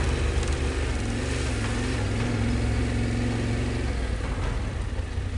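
Yamaha Ténéré adventure motorcycle's engine running steadily under way on a dirt track, with a rushing haze of wind and road noise.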